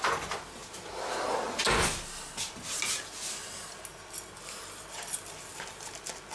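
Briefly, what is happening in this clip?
A few knocks and clicks of kitchen utensils being taken up.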